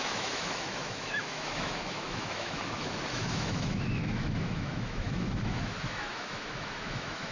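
Sea surf washing on a sandy beach, with wind buffeting the microphone in a low rumble, strongest from about three to five and a half seconds in.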